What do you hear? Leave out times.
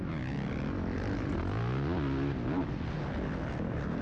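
Motocross bike engine heard from on the bike, revving hard and easing off again and again as it is raced, its pitch climbing and falling with the throttle and gear changes.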